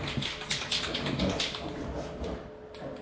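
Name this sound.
spray can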